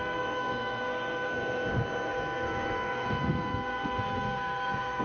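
Steady turbine whine from a parked military cargo aircraft: several pure tones held at an unchanging pitch over a low wind rumble. A sharp click comes near the end.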